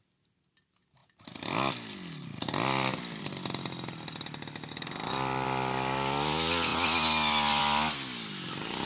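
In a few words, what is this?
brush cutter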